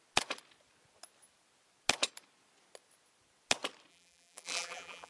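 Three suppressed 9mm pistol shots from a Springfield Armory Hellcat Pro with a threaded barrel, fired with subsonic ammunition, evenly spaced about a second and a half apart, each followed closely by a smaller click. A soft hiss comes near the end.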